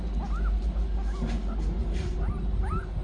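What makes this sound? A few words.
puppies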